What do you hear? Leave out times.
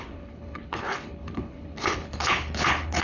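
Knife chopping red onion into small pieces on a wooden cutting board.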